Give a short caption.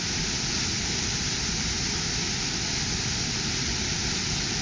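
Waterfall: water pouring onto rocks in a steady, unbroken rush.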